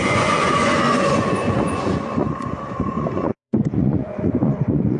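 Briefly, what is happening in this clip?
Diesel locomotive running past close by on the rails.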